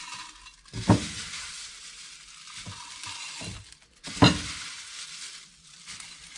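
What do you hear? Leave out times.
Crisp dehydrated leek pieces rustling and crackling as handfuls are crumbled and dropped into a glass jar.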